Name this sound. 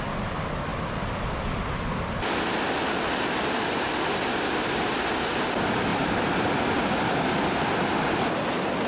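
rapids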